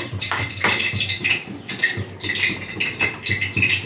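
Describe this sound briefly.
Mustard oil being poured in a thin stream from a bottle into a metal kadai, with many irregular small clicks and crackles.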